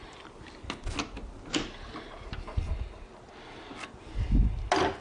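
Chuck key turning in a metal lathe's three-jaw chuck to loosen the jaws, with scattered metal clicks and knocks as the workpiece is freed and lifted out. The loudest moment is a low rumble ending in a sharp clank near the end.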